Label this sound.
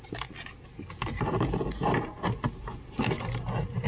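cable handling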